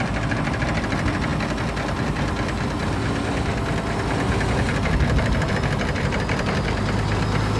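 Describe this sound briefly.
A wheel loader's diesel engine working under load as it moves a dead wheel loader, running steadily, with thin high squeals that rise and fall now and then.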